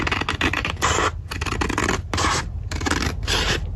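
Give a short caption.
Scissors cutting through a sheet of paper.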